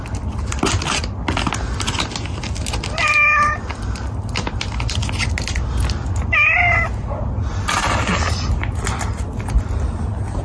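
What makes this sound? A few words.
cat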